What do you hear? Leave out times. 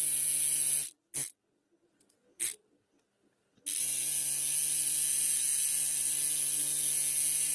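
Homemade tattoo machine's small DC motor buzzing steadily as it drives the needle.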